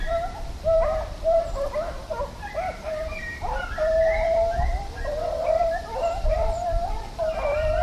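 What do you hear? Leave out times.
A pack of beagles baying and howling without pause, several voices overlapping, in full cry on a rabbit's trail.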